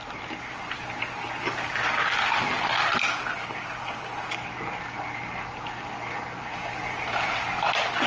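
Close-miked eating and drinking sounds: a fork picking at macaroni on a plate, then a drink sucked up through a straw, with scattered clicks of cutlery and cup near the end.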